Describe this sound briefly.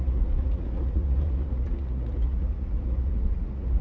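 Four-wheel-drive vehicle driving slowly along a snow-covered trail: a steady low engine rumble.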